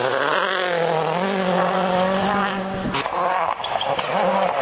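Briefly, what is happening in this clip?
Ford Focus World Rally Car's turbocharged four-cylinder engine revving hard, its pitch rising and falling again and again with gear changes and throttle lifts as the car slides through a loose gravel hairpin.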